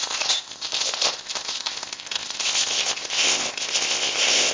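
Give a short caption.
Packaging crinkling and rustling as a box of standing-desk frame parts is unpacked: a run of crackles.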